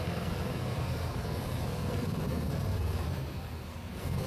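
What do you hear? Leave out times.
Vermeer HG6800TX tracked horizontal grinder running under load as logs are fed into it: a heavy diesel drone with the grind of wood over it, swelling and easing as the logs go through.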